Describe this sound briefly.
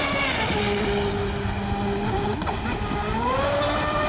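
Pursuit RC speedboat's 56mm brushless motor whining at speed over the hiss of its spray, the pitch stepping up and down several times as the throttle changes.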